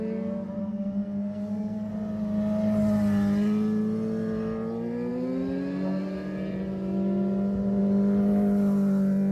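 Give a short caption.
Motorcycle engines accelerating out of a hairpin bend, each rising steadily in pitch as the bike pulls away. Several bikes are heard in turn.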